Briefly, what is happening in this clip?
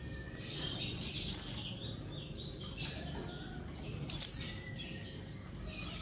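Female white-eye (pleci) calling busily.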